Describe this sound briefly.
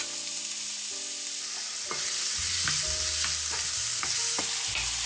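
Diced onion and garlic frying in olive oil in a stainless-steel pan, sizzling steadily, with the wooden spatula tapping and scraping the pan.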